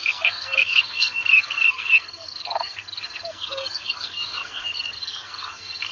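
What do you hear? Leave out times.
A chorus of frogs croaking, over a steady, evenly pulsed high trill.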